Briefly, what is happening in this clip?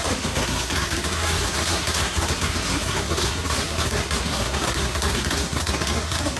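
A loud engine running steadily at an even speed, with no rise or fall in pitch.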